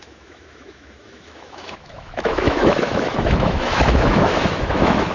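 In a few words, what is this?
water splashing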